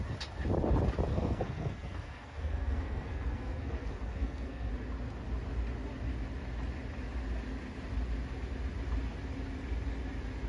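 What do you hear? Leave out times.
Steady low rumble of a shuttle tram riding along a sandy road, heard from inside its cab.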